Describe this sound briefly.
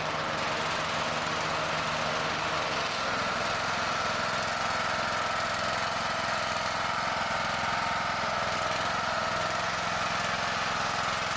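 Husqvarna riding lawn mower's engine running steadily as the mower is driven around.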